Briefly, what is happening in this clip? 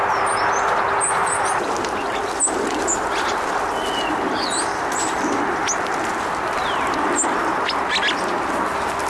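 Small songbirds chirping in short, scattered calls.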